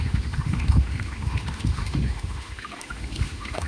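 Flowing stream water rushing steadily, with small crackles from a twig fire.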